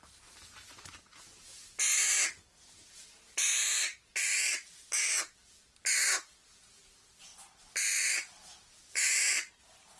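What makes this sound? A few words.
crow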